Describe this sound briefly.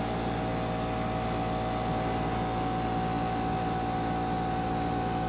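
Small Craftsman oilless air compressor running steadily just after start-up, its motor and pump building pressure in the tank. A steady hum with a constant whine over it.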